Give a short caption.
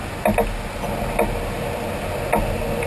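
Fishing tackle being handled in a kayak.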